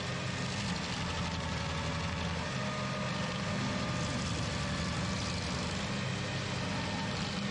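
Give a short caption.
Carlton 7015 tracked stump grinder running steadily while its cutter wheel grinds into a tree stump, the engine's pitch wavering slightly now and then under the load.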